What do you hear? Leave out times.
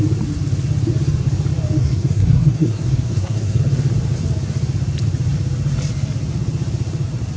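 A steady low rumble, with a few faint clicks over it.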